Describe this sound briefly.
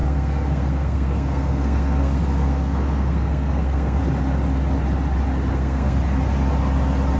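A few clusters of sharp clicks and knocks.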